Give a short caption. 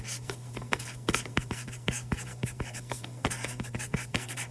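Stylus writing by hand on a tablet's glass screen.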